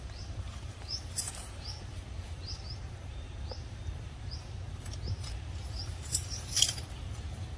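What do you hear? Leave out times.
A young macaque handling and biting plant stems among leaves.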